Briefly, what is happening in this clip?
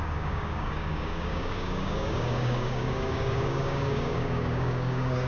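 Car engines with tuned exhausts accelerating and easing off in a road tunnel, heard from inside a car over steady road noise, the engine pitch climbing and dropping several times through the gears.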